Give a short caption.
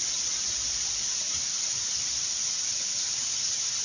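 Waterfall: thin streams of water pouring down a rock face and splashing into the pool below, a steady hiss.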